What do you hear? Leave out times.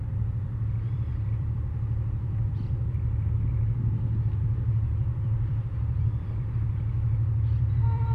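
Diesel locomotive of a freight train working hard up a grade with its engine throttled up, a steady low throb growing louder as it approaches.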